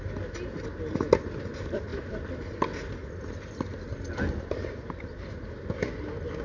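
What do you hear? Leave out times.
Tennis balls struck by rackets and bouncing on clay, heard as sharp pops at irregular intervals, with faint voices of players in the background.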